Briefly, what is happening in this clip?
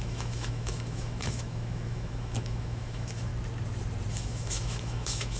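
Baseball trading cards being flipped through and handled by hand: scattered light clicks and snaps of card stock.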